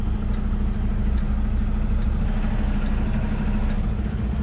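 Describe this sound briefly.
Semi-truck's diesel engine running steadily at low speed while the rig is being backed, a constant low drone with faint regular ticks over it.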